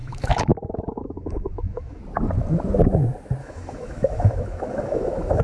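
Pool water splashing as the camera dips below the surface about half a second in. After that comes muffled underwater sound: low, irregular rumbling and gurgling of water moving around the camera, with scattered knocks.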